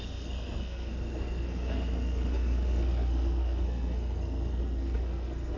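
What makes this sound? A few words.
train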